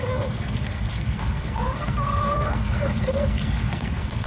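Hens calling softly while they feed: a few short low notes near the start and a longer drawn-out note about two seconds in, with sharp taps of a beak pecking pellets in a plastic bowl near the end, over a steady low rumble.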